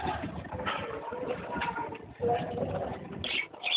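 Busy ambience with low bird calls and general bustle, cut off abruptly about three and a half seconds in. Brief high chirps from caged cockatiels and budgerigars follow.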